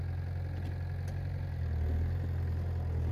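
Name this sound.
diesel engine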